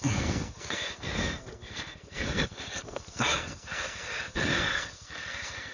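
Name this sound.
breathing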